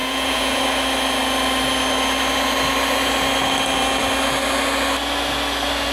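Electric hand mixer running steadily, its beaters working flour into thick cake batter in a glass bowl: an even motor hum with a steady high tone.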